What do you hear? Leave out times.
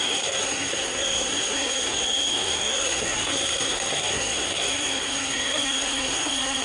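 Electric hand mixer running at a steady speed, its beaters whisking cake batter in a glass bowl as flour goes in.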